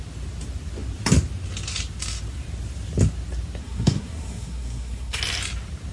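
Small plastic LEGO pieces clicking and knocking as they are handled on a LEGO baseplate: three short knocks a second or two apart, then a brief rattle near the end.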